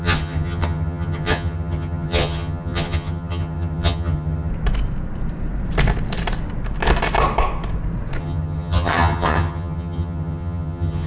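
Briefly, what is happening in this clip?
Large kitchen knife cracking through a Maine lobster's shell as it is split in half lengthwise, knocking against a wooden cutting board. A string of irregular clicks and crunches, with a few louder cracks scattered through.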